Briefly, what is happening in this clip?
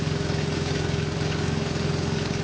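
Gas-engine-driven Rol-Air wheelbarrow air compressor running steadily at an even speed, its small engine turning the pump through a freshly tightened V-belt.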